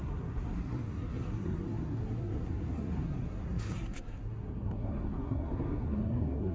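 Steady road and wind noise inside a Honda City e:HEV's cabin at highway speed. A brief rustle or clicks sound about three and a half seconds in.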